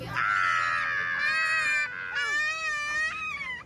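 A child's long, high-pitched scream of pretend fright. It is held for over a second and a half, then followed by a second long, wavering scream.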